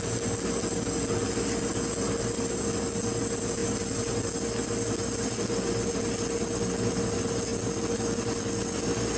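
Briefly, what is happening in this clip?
Shielded metal arc (stick) welding with a hard-surfacing electrode: a steady, loud crackling hiss of the arc over a constant hum.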